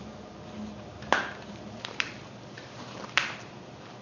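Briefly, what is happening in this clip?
Joints of a hand cracking as a chiropractor pulls and manipulates the fingers and wrist.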